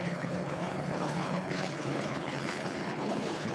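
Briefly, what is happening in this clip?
Several racing kart engines buzzing together, their overlapping pitches sliding up and down as the karts rev and accelerate.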